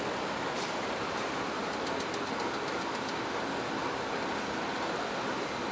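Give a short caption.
Potato chip production line machinery running: a steady mechanical din of belt conveyors and their geared drive motors, with light rattling clicks.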